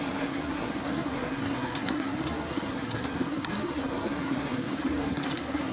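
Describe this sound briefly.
Cabin noise of a moving passenger van: a steady engine drone under road and wind noise.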